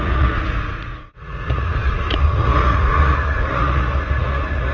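Snowmobile engine running, dropping out for an instant about one and a half seconds in, then revving up and down several times in quick succession.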